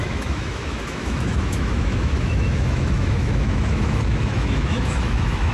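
Steady low outdoor rumble with a hiss above it, growing a little louder about a second in.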